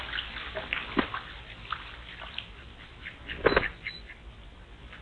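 A mallard drake bathing on a pond: faint splashing and dripping water, with a louder burst of splashing about three and a half seconds in.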